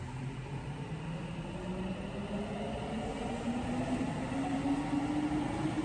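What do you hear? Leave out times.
A Tokyu 3000 series train's Toshiba IGBT-VVVF inverter whines as the train pulls away from an underground station.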